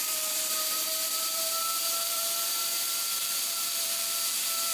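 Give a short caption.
Wolf 12-VR 12-inch ceiling blast head with vacuum blast recovery blasting a concrete ceiling: a loud steady hiss of air and abrasive over a steady two-note whine.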